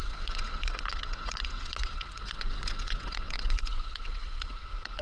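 Rain falling, with many irregular sharp drop ticks close to the microphone over a steady low wind rumble.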